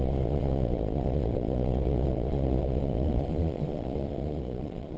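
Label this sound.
radial engine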